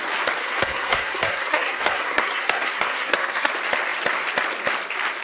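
Audience applauding in a large hall, with one person's nearer, sharper claps at a steady pace of about three a second over the crowd's clapping. It begins to die down near the end.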